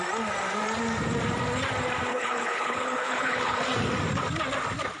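Volantex Atomic (V792-4) RC tunnel-hull boat running at speed: a steady brushless-motor whine over the hiss of spray off the hull. It drops off about five seconds in.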